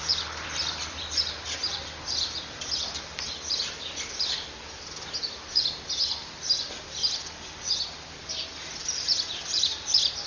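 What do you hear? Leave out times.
Small birds chirping busily.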